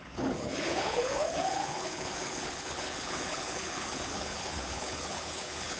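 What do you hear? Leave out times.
Automatic band-saw toilet paper roll cutting machine starting up.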